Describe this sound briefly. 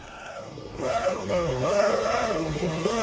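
FPV drone's electric motors and propellers whining, the pitch swooping up and down as the throttle changes.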